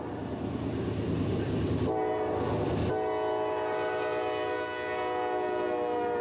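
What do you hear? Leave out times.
Norfolk Southern freight locomotive's air horn sounding long blasts for the road crossing.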